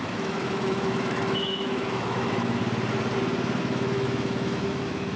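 Small engine running steadily at an even speed.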